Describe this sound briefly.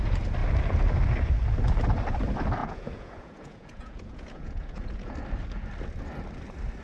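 Wind buffeting the microphone of a mountain bike rider's camera, with tyres running over a rough trail and the bike knocking and rattling.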